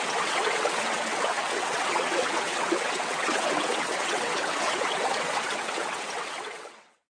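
Steady rushing hiss of flowing river water that fades out about seven seconds in.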